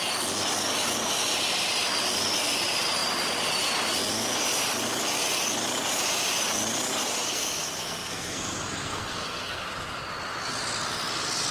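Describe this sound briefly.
Scania R500 truck with an open, straight-through exhaust pipe, accelerating away and pulling up through the gears: the engine note climbs and drops back with each shift.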